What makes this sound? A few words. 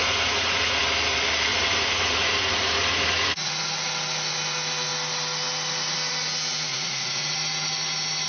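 angle grinder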